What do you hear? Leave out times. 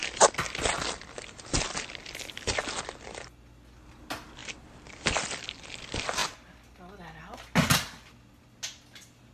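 Eggs being beaten with a fork in a bowl.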